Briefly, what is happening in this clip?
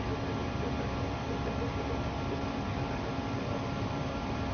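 Steady flight-deck noise of an airliner climbing after takeoff: an even rush of airflow and engine hum, with several faint steady tones running through it.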